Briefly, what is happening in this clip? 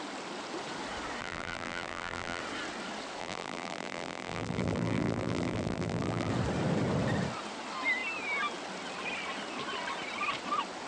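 Shallow stream running over rocks, a steady rush of water.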